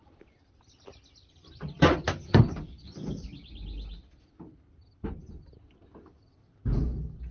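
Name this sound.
car hood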